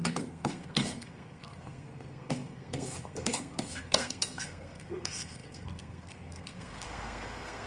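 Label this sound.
spoon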